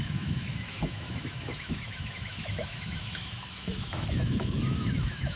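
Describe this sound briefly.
Many small birds chirping together in a steady chorus.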